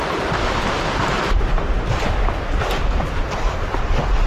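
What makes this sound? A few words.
footsteps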